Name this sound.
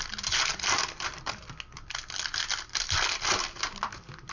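foil wrapper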